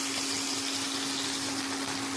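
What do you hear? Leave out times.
Bok fish sizzling as they fry in hot oil in a nonstick pan: a steady hiss with a few crackles, over a steady low hum.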